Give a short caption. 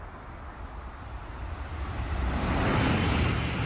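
Shinkansen bullet train passing through the station at high speed.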